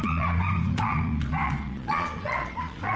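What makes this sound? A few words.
dog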